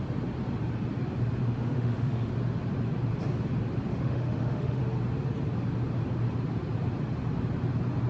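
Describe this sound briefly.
Steady rumble and low hum of Kelana Jaya Line light metro trains (Bombardier Innovia ART) at a station, with busy station noise mixed in.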